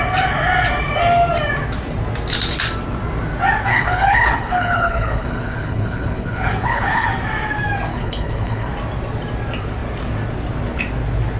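A rooster crowing four times, a few seconds apart, over a steady low hum. There is one sharp click about two and a half seconds in.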